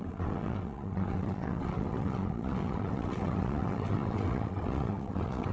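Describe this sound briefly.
Inside a moving car's cabin: a steady low engine drone over continuous road and wind noise.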